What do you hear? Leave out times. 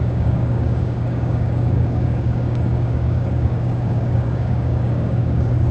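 A steady low droning hum with a faint hiss over it, unchanging throughout.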